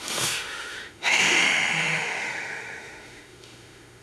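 A man's short snort of breath, then a loud, breathy laugh about a second in that trails off over the next two seconds.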